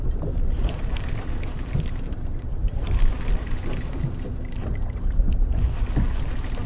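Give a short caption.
Small boat underway at trolling speed: water rushing and splashing past the stern over a low steady rumble, with wind buffeting the microphone.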